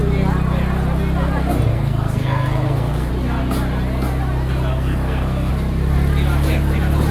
豐原公有零售市場, Fengyuan Dist., Taichung City - Walking in the market
Very large indoor market, Walking in the market
Taichung City, Taiwan, 22 January 2017, 11:50